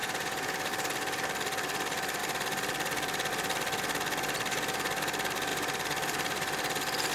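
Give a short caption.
8mm cine projector running: a steady mechanical whir with a constant hum throughout.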